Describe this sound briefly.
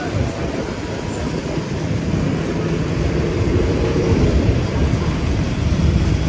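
City street ambience.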